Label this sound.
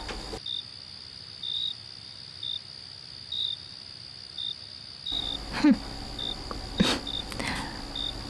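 cricket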